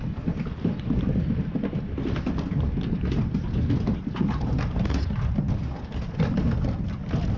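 Low rumble of wind buffeting the microphone. From about one and a half seconds in, the clatter of sheep hooves on the livestock trailer's ribbed metal deck and ramp comes over it.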